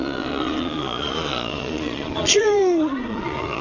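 Theme-park thrill-ride noise: a steady rumble with a thin falling whine over the first two seconds, then a loud falling whoop of a voice about two and a half seconds in.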